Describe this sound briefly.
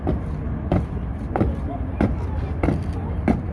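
Honor guards' boots stamping on stone pavement in a slow ceremonial march.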